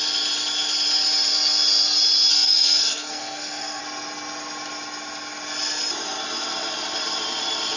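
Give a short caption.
Sharp plastic clicks and snaps as the dome of an LED bulb is pried off with pliers and a screwdriver.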